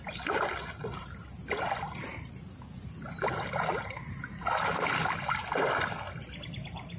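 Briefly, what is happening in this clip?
Water splashing and sloshing in irregular bursts.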